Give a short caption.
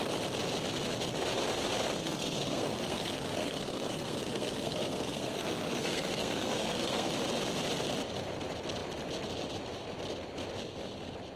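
Cruiser motorcycle engine running at road speed under wind rush on the handlebar-mounted microphone.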